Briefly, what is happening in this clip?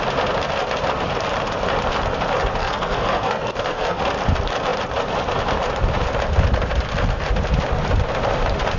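Heavy downpour with hail: a dense, steady hiss of rain full of small impacts as drops and hailstones strike the window ledge.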